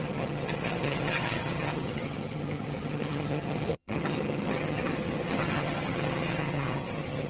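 JCB backhoe loader's diesel engine running steadily while its bucket crunches and scrapes through broken concrete slab and brick rubble. The sound cuts out for a moment about three and a half seconds in.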